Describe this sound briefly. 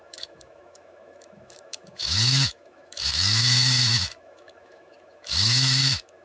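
Small DC motor from a Remington electric razor, run off a 9-volt battery, whirring in four short runs. Each run spins up quickly to a steady hum and winds down again. A strip of tape on the shaft spins with it and adds a hissing flutter.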